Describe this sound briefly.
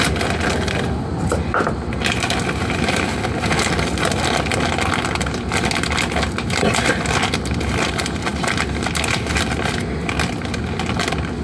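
Plastic bag of light brown sugar crinkling and rustling as it is handled and opened, in a steady run of small irregular crackles.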